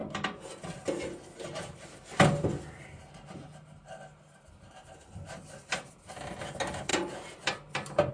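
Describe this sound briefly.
Screwdriver and screws fastening a motherboard into a PC case.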